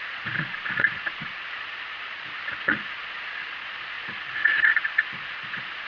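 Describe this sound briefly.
Handling noise from small rubber-tyred RC crawler wheels being picked up, turned and set down on a table.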